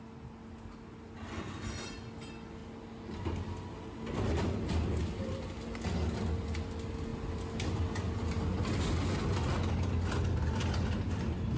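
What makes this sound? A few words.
garbage truck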